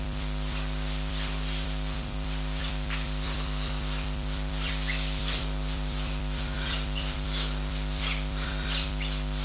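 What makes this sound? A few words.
exercise breathing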